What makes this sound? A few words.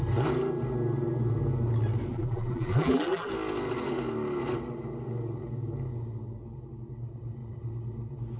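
car engine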